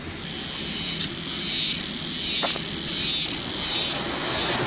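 An insect calling in a series of about seven high-pitched pulses, each swelling and then cutting off sharply, starting about half a second in. A single light click sounds near the middle.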